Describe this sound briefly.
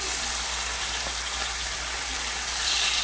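Yellowtail snapper fillets sizzling in hot oil in a frying pan as they are laid in one after another.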